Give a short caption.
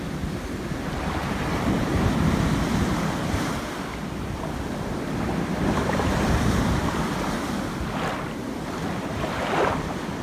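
Waves breaking and washing up a shore, the surf swelling several times, with wind on the microphone.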